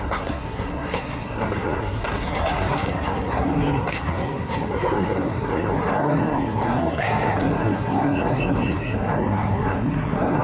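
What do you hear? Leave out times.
Outdoor ambience: birds calling over faint, indistinct voices.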